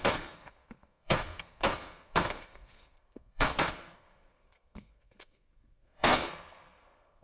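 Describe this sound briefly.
Semi-automatic pistol fired in fast strings close to the microphone.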